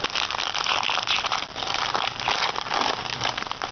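Foil Pokémon TCG booster pack wrapper crinkling and crackling as it is handled and opened, a fast irregular run of small crackles.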